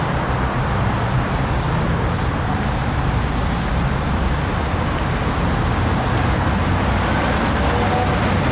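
Steady background road traffic noise from city streets, a continuous rumble that grows a little louder near the end.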